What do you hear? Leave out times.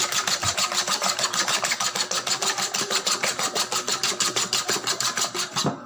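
Metal fork beating raw eggs in a bowl.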